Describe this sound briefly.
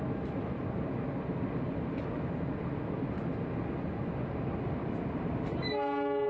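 CC204 diesel-electric locomotive hauling a passenger train as it approaches and passes, with a steady rumble of engine and wheels.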